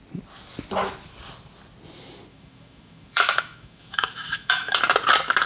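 Hard plastic clicks and rattles as AA batteries are fitted into the battery compartment of a Blink Outdoor camera's plastic body. One sharp click comes about three seconds in, then a quick run of clicks and rattles near the end.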